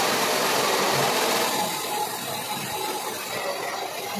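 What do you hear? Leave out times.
Hand-held blow dryer running steadily, a rush of air with a faint motor whine, blowing through wet hair on a round brush.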